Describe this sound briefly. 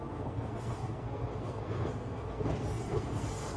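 Indian Railways express train running along the track, heard from aboard a passenger coach: a steady loud rumble of wheels on rail with knocks over the rail joints and frequent short, high wheel squeals.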